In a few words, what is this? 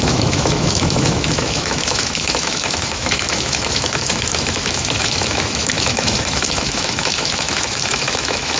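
thunderstorm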